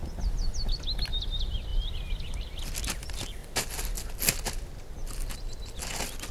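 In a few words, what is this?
songbird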